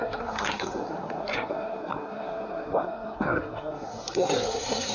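River water lapping, sloshing and gurgling around a camera held at the waterline, with irregular drips and splashes against the lens. A steady high hiss comes in about four seconds in.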